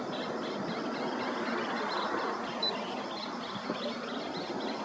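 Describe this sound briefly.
A fast, high chirping repeated steadily, from a bird or insect in the roadside scrub. Under it a car drives off.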